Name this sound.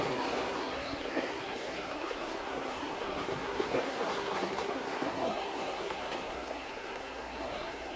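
waves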